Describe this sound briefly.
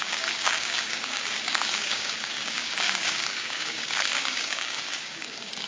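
Floor-fountain water jets spraying and splattering onto wet paving stones: a steady spray with many small crackling splashes.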